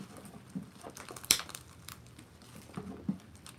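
Yellow popcorn slime with styrofoam pieces mixed in, kneaded and stretched by hand: irregular crackles and crunches from the styrofoam, which is super crunchy. One sharper, louder crack comes about one and a half seconds in.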